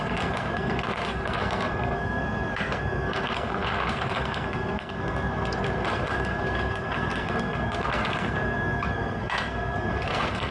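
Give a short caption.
Light, irregular clicks and taps of plastic Petri dishes being handled and set down on a lab bench, over a steady equipment hum with a faint high whine.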